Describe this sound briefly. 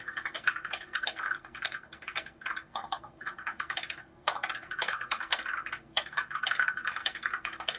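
Fast typing on a Gamakay LK67 mechanical keyboard, a plastic-cased board with an aluminum plate, fitted with factory-lubed Gateron Silver two-stage linear switches: a dense stream of keystroke clacks.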